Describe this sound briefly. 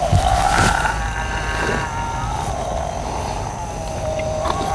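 A man's wordless, drawn-out moans and groans, typical of someone in a trance-like possession state.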